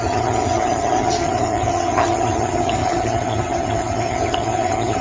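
Several Young Living ultrasonic essential-oil diffusers running together: a steady low hum with faint higher tones over it, and a couple of faint ticks.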